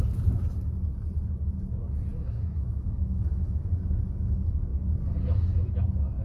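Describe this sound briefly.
Steady low rumble of road and engine noise inside the cabin of a Volkswagen Teramont SUV cruising at about 45 km/h.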